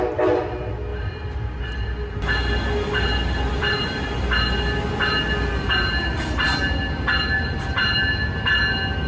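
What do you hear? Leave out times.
NCTC Coaster commuter train arriving, its Siemens Charger diesel locomotive running underneath.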